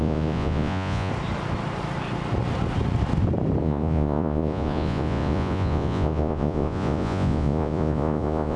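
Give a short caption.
Wind rumbling on the microphone over vehicle engine and traffic noise, recorded from a moving vehicle on a city street.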